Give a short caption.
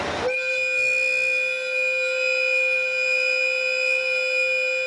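Super Hokuto diesel express train moving past along the platform with a steady running rumble.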